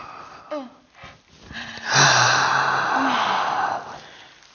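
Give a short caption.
Vocal warm-up into a microphone: breathy, sigh-like exhalations and short falling vocal glides.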